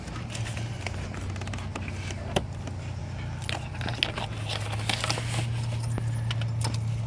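Scattered small clicks, scrapes and crinkles of a hand working a plastic wiring connector down among engine-bay hoses, the arm rubbing against a foil-wrapped hose, over a steady low hum.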